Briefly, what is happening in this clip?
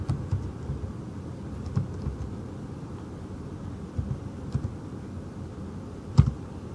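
Computer keyboard typing: scattered key clicks in short irregular runs, over a faint steady hiss.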